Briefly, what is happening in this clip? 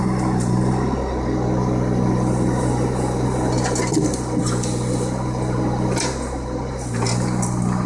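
John Deere mini excavator's diesel engine running steadily under hydraulic work, swelling and easing as the arm moves.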